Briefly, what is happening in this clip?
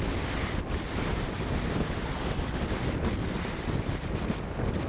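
Heavy wind noise buffeting a GoPro Session camera's microphone on a motorcycle at road speed, a dense steady rush that covers the engine.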